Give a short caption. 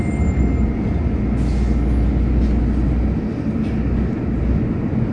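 Cabin noise of a Solaris Urbino 18 articulated city bus under way: a steady engine and road rumble.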